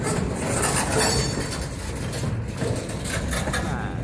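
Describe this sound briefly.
Freight cars of a long freight train rolling past close by: steady rumble and rail noise.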